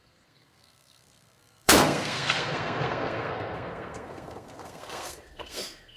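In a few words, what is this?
rifle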